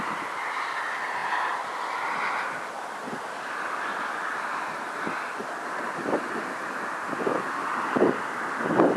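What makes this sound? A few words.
wind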